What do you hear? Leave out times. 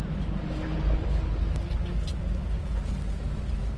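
Wind buffeting an outdoor microphone: a steady, fluctuating low rumble.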